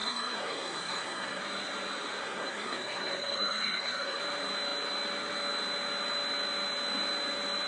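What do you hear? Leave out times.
Vacuum cleaners running. The first is a loud, steady whine with a high tone.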